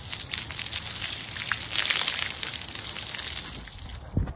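Garden hose spraying water onto a horse's wet coat: a steady hissing spatter that falls away about three and a half seconds in, followed by a single low thump.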